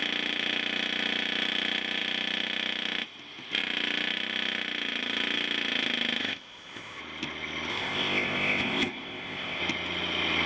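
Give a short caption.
Log truck's diesel engine pulling under load.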